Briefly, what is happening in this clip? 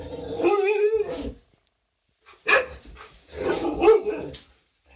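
Alaskan malamutes barking and howling in long, wavering calls at a Dyson vacuum cleaner.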